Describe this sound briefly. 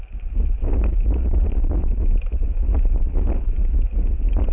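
Strong wind buffeting an outdoor microphone.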